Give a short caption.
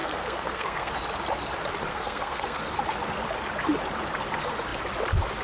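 Forest stream running and trickling over rocks in a steady wash.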